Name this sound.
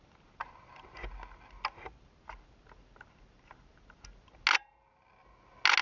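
camera shutter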